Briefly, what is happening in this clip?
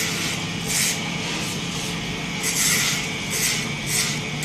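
Electric hair trimmer running with a steady hum, its blade cutting through the boy's hair in repeated short strokes, each stroke giving a brief crisp hiss, about ten in all at an uneven pace.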